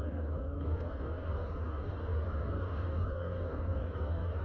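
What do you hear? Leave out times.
Dirt-track race car's engine running hard at racing speed, heard from inside the cockpit: a loud, steady drone with a few brief dips.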